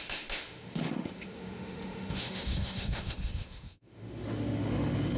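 Chipping hammer tapping slag off a fresh stick-weld bead on steel pipe, about five quick taps a second, then one harder blow and a stretch of scraping on the metal. After a brief drop-out a steady low hum takes over.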